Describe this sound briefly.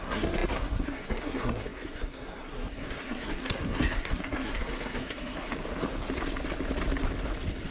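Mountain bike riding down a rough, leaf-covered trail: the tyres roll and crunch through dry fallen leaves, with a constant clatter of knocks and rattles as the bike goes over rocks and roots.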